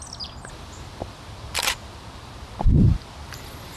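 A single camera shutter click a little under two seconds in, followed about a second later by a short low thump.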